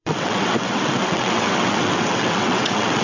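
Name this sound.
rain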